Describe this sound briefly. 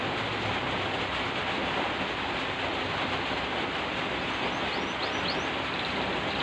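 Steady hiss of falling rain, with a canary singing in several short runs of quick, falling whistled notes.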